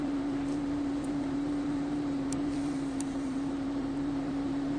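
Steady cabin noise inside a car driving slowly: engine and road noise with a constant low hum.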